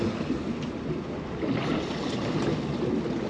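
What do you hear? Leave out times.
Sea water washing and slapping against the hull of a drifting boat, with wind buffeting the microphone; a steady, noisy wash with no single event standing out.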